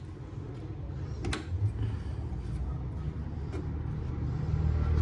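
Small clicks and handling noises from computer parts and cables being worked inside an open desktop PC case, with one sharp click about one and a half seconds in, over a steady low hum.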